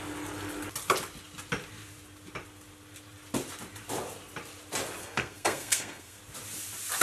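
Steel wheelbarrow loaded with wet concrete being wheeled along, its metal tray clattering and knocking over bumps and a plank, then tipped so the concrete slides out with a rushing scrape near the end. A steady hum runs underneath.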